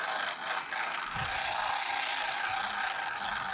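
Drag of a large conventional shark-fishing reel whirring steadily as a hooked shark runs, pulling braided line off the spool.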